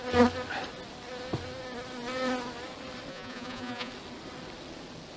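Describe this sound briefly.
Honeybees buzzing around an open hive: a steady hum.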